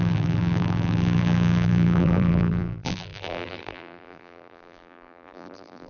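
Quad bike engine running at low revs with a fast, even exhaust pulse as the bike crawls over a wet rocky track, then cut off about two and a half seconds in by a single sharp shot-like bang whose echo dies away over about a second.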